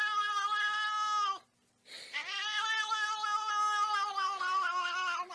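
Domestic cat giving a weird, drawn-out meow: two long, steady yowls, the first ending about a second in and the second lasting over three seconds and dipping slightly in pitch as it ends.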